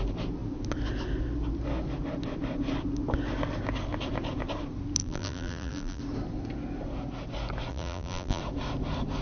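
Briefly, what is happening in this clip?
Foam-tipped mini ink-blending tool rubbed over coloring-book paper in short strokes, a faint, irregular scratchy rubbing as green Distress Ink is worked into the page.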